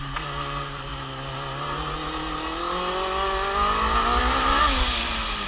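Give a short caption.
Formula Student race car's engine heard onboard, its pitch climbing and falling again and again as the car accelerates out of corners and slows into the next ones.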